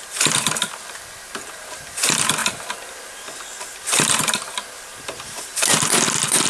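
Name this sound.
model aircraft engine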